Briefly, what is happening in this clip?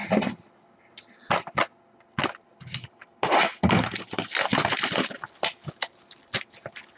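A small cardboard Topps Inception card box handled and opened by hand: irregular sharp clicks and taps of cardboard with short scraping stretches.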